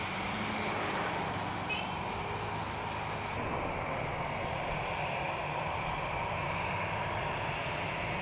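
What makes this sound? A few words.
jet engine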